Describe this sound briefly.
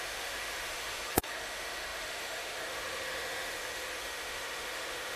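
Motor-driven grain mill running steadily at a constant pitch.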